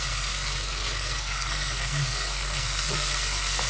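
Tuna pieces in chili balado sauce sizzling steadily in a frying pan.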